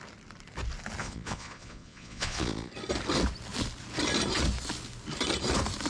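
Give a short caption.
A long-handled shovel scraping and prying up an old gravel-surfaced flat roof, with the gravel crunching.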